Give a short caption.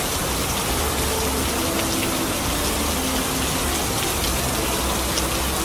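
Steady rain falling.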